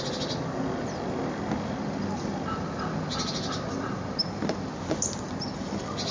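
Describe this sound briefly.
Outdoor animal calls.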